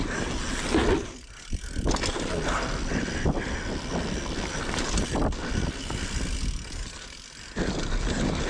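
Dirt jump bike rolling over a packed-dirt jump line: a steady rushing noise of tyres on dirt, with a few sharp knocks. The noise drops away briefly about one and a half seconds in and again shortly before the end.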